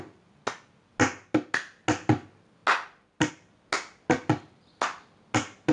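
Hands playing a percussion rhythm on a tabletop: a pattern of sharp slaps and taps, some deeper and some brighter, at uneven but repeating spacing.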